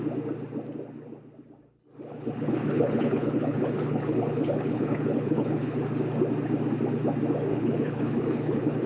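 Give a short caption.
Steady, muffled water ambience, a low bubbling rush like water heard underwater.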